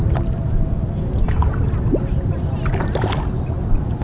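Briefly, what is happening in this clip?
Paddle strokes in the water beside a stand-up paddleboard: quiet splashes and drips, with a few sharp taps scattered through.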